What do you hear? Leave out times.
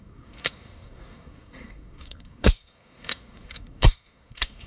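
Taurus Model 80 .38 Special revolver's action being worked by hand: sharp metallic clicks of the hammer and cylinder.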